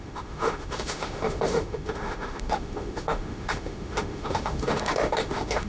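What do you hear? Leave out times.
Small handling noises off to the side: scattered light clicks and taps.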